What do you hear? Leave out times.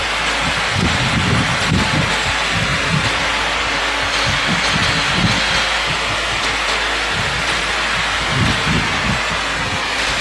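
Steady hiss of a large church's room tone through the altar microphone.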